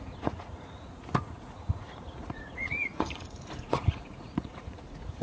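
Tennis ball knocks on an outdoor hard court: the sharp pops of a racket striking the ball and the ball bouncing, several in a row, the loudest about four seconds in. A bird chirps briefly near the middle.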